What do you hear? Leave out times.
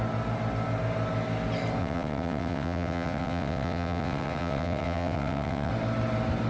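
A steady low mechanical drone from a running motor, with a fainter steady hum above it, unchanged throughout.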